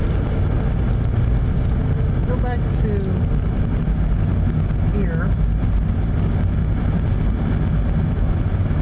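Car driving on a snowy road, its steady road and engine noise heard from inside the cabin. A couple of short wavering pitched sounds come through, about two and a half and five seconds in.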